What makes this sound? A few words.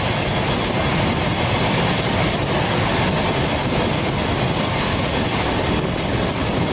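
aircraft engine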